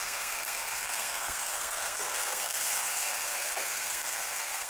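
Onion and spice masala frying in hot oil in a kadai as tomato paste is poured in: a steady sizzling hiss.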